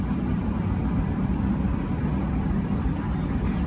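Steady low background rumble with a faint hiss and no clear events.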